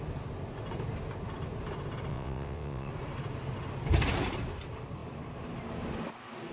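Steady low rumble of a truck running, with a sudden brief loud noise about three and a half seconds in.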